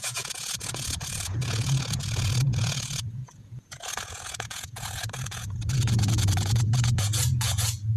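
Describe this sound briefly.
Hand-sanding a small glue-coated stone on sandpaper wrapped around a stick, to smooth the hardened glue layer: quick back-and-forth scratching strokes, broken by a few short pauses.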